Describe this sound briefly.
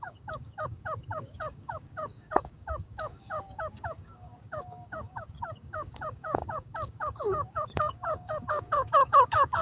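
Grey francolin (teetar) calling.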